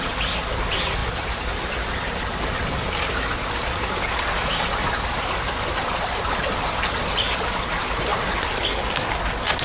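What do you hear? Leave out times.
Steady rushing outdoor ambience over the pond, heard as trickling or running water.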